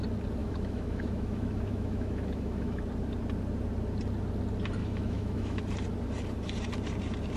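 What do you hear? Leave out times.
Steady low hum inside a parked car's cabin.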